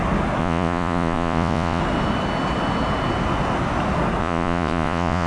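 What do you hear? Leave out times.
Steady rumble and hiss of an ÖBB Intercity train at a station platform.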